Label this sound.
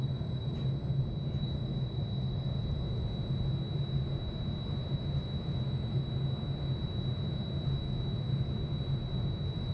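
rail conveyor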